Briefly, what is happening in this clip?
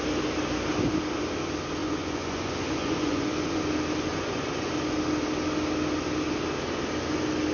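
Automatic tunnel car wash running: rotating brushes and water spray make a steady wash noise.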